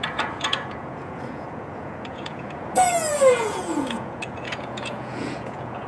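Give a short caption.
A hydraulic shop press pushes a cartridge bearing into a Dexter Nev-R-Lube trailer hub: the jack handle and ram click and knock.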